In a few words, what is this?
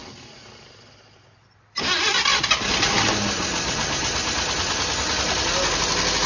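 truck engine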